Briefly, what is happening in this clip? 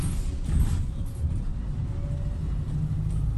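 Volvo B5TL double-decker bus driving, heard from inside the lower deck: a steady low engine and driveline drone that rises and falls as the bus pulls away and slows. Light rattles from the fittings run through it.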